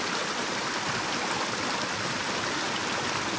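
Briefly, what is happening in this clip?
Small, shallow stream running over a little cascade: a steady, even rush of water with no breaks, brightest in the upper range.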